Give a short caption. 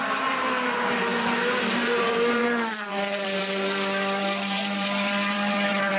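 Several World Rally Cars, each with a turbocharged four-cylinder engine, passing one after another. The engines rev hard and fall away repeatedly through gear changes and corners.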